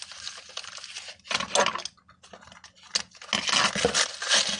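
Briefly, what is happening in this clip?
Crinkling and tearing of newspaper-like paper wrapping as it is pulled off a stack of plastic sport stacking cups, in long rustling stretches with a short pause in between.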